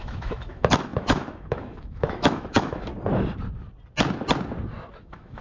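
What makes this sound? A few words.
pistol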